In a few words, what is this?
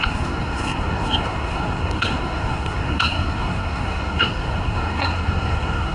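guineafowl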